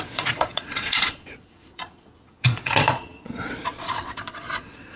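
Light metallic clicks and clinks of a Gambler Tube Cut cigarette machine's steel blade and linkage being handled as a new blade is fitted in. The loudest clinks come about a second in and again about three seconds in, with a short pause between.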